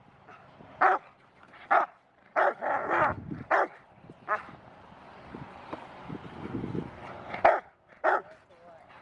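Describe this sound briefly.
Rottweiler barking at a decoy during protection work.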